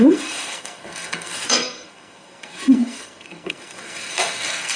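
Roller blind being lowered by pulling its bead chain: a few short rattling pulls of the chain, with a sharp click about one and a half seconds in.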